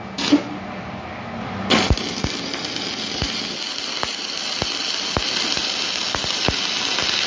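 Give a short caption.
Stick (MMA) welding arc from a Multipro MMAG 600 inverter welder set near its 300-amp output maximum.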